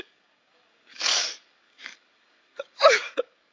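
A person crying: short sobbing catches of breath, a long breathy gasp, then a louder sob that falls in pitch near the end.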